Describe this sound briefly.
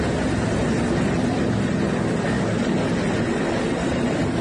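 Rescue helicopter hovering low overhead.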